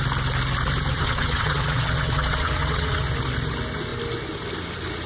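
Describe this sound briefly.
The Wolfbach, a small forest stream, splashing over a low mossy rock step into a shallow pool.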